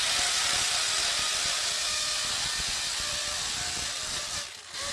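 Electric drill boring a pilot hole into a tiled wall: a loud, steady grinding whir that eases off after about four seconds, gives one short burst and stops.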